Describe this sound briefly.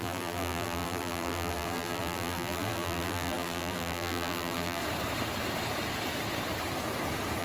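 Creek water rushing over a small spillway and churning into the pool below, a steady, even rush.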